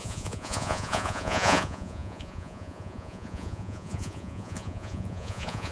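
Shallow stream running steadily over stones, with a brief loud burst of splashing noise about one and a half seconds in. Near the end, rubber boots splash as a person steps through the water.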